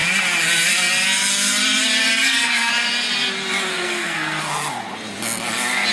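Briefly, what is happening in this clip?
Go-kart engines lapping the track, several at once.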